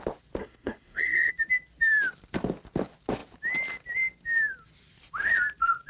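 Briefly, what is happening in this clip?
A person whistling a tune: a single line of short notes stepping up and down.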